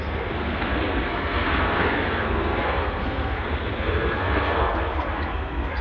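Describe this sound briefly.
A Boeing 737-800's CFM56-7B turbofan engines at takeoff power.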